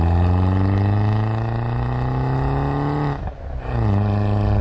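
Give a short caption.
John Cooper Works Mini's engine and exhaust under spirited driving, the pitch falling off and climbing again with throttle and gears.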